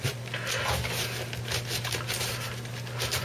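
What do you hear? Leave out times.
Plastic pieces of a Pochmann Super Petaminx twisty puzzle clicking and rattling as its layers are turned by hand while it is being scrambled.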